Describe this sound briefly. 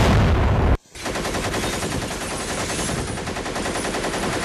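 A grenade explosion effect.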